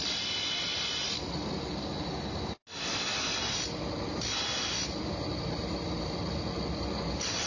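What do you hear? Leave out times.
Abrasive cut-off disc on a motor-driven spindle grinding grooves into a steel vise jaw. There are five bursts of high, hissing grinding as the disc bites into the metal, with the spinning machine running more quietly between them.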